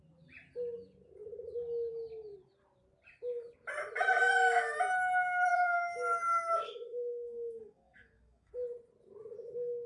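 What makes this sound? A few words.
rooster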